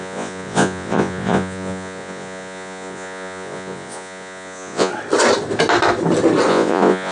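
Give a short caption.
Scattered clicks and taps of a steel punch and small metal parts against the plastic receiver halves of a Crosman 760 air rifle and the table top, as the trigger and safety parts are worked loose.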